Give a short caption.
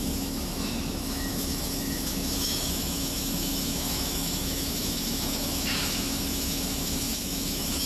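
Robotic wire-fed arc welding: a steady, loud hiss of welding arcs over a constant low hum of the welding cell's machinery.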